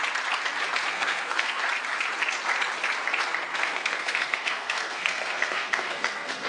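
An audience applauding steadily, many hands clapping.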